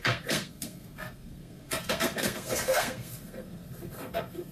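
A string of light knocks and clicks as things are handled and moved about while a boxed set of puzzle sorting trays is fetched.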